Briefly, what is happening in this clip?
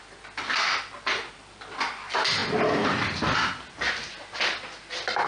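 Kitchen drawer and utensils clattering off to the side, with scattered knocks and rattles as a small spatula is fetched.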